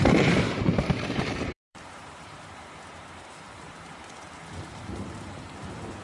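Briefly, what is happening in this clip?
Heavy rain pouring in a strong wind.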